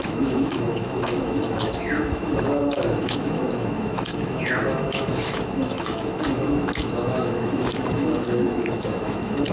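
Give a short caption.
Two people eating rice and curry with their fingers: chewing, lip smacks and the wet squish of rice being mixed by hand, heard as many small sharp clicks throughout. A faint steady hum runs underneath.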